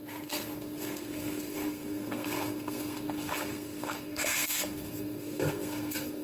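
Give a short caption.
Scissors snipping through freshly grown grass blades on a grass head, an irregular run of sharp snips and clicks.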